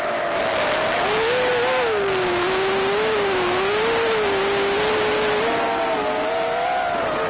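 Micro quadcopter's motors and propellers whining, the pitch wavering with the throttle over a steady hiss. The pitch drops about a second in, wobbles at that lower pitch, and rises again near the end.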